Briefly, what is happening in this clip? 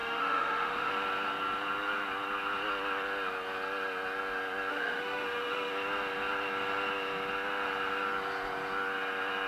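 Small 50 cc two-stroke Jawa moped engine at racing revs, heard close from on board.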